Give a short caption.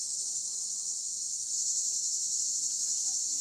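Loud, steady, high-pitched buzzing of an insect chorus that never lets up, with a few faint knocks and small low sounds of work underneath.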